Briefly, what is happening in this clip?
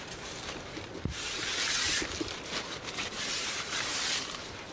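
Fibrous sheaths of ito-bashō (fiber banana) stalks being peeled apart and handled, rustling and tearing in scratchy bursts.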